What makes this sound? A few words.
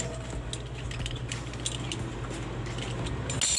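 hammer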